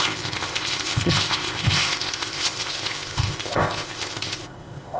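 Fish fingers sizzling and crackling as they fry in a non-stick pan, with a slotted spatula knocking and scraping against the pan several times. The sizzle cuts off suddenly near the end.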